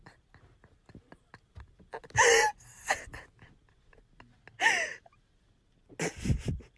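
A person's gasping, wheezy laughter, in three loud breathy bursts, over faint scattered ticks.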